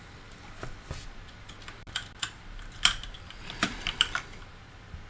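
Typing on a computer keyboard: irregular clusters of key clicks, starting about a second in.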